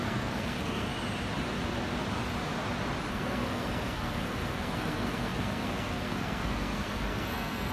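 Steady room noise: a continuous even hiss with a low steady hum underneath, and no ball strikes.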